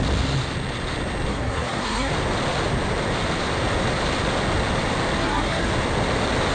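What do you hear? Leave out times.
Electric-powered RC glider heard from its onboard camera while climbing: a steady, thin high motor whine over loud rushing airflow.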